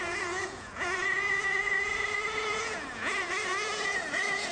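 HPI Savage RC monster truck's small engine running at high revs as it drives. The pitch holds fairly steady, eases briefly just before a second in, then drops sharply about three seconds in as the throttle is let off and climbs straight back up.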